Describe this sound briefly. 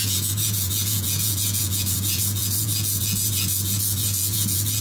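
Steel knife blade stroked back and forth on an oiled Fine India oilstone: a steady, rhythmic scraping of steel on stone in an oil slurry, grinding in the edge bevel.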